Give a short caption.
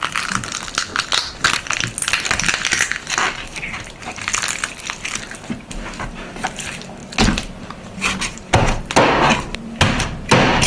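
Chinese cleaver chopping through raw whole chicken onto a wooden cutting board: sharp, scattered knocks of the blade hitting the board.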